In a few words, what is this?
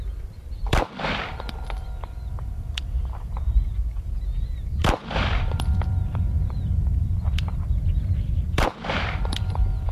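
pistol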